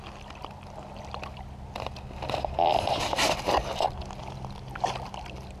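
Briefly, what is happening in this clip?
Water splashing and trickling as a landed smallmouth bass is held at the surface of shallow water and let go.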